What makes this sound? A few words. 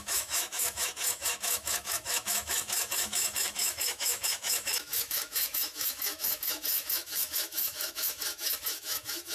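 hand file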